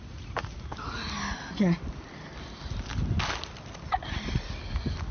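Rustling and shuffling footsteps of people moving about on leaves and sticks, with a few sharp snaps or clicks. The rustling grows louder near the end.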